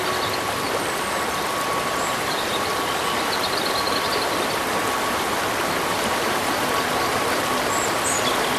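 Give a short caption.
Steady rain falling in woodland, with scattered high bird chirps and a faint steady tone underneath.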